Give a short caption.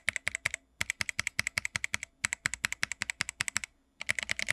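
Typing on a VortexSeries GT6 hot-swap mechanical keyboard with Otemu switches, a fast stream of key clicks and clacks.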